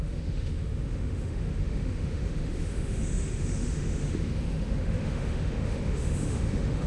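Steady low rumble of city traffic, with faint high squeals about two and a half seconds in and again near the end.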